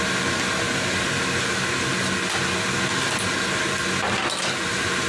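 Steady fan-and-pump whir of a 60-watt Omtech CO2 laser engraver's ventilation system running, with a low hum. It cuts in just after the start, and a couple of light clicks and a short rushing burst come past the middle.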